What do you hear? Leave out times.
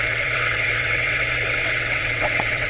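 Knocks and bumps of a handled waterproof camera housing.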